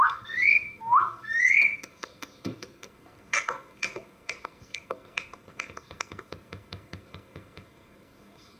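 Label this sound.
parakeet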